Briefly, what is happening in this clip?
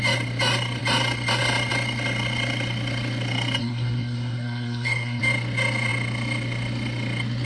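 A few clicks as a key blank is clamped into an HPC code key-cutting machine.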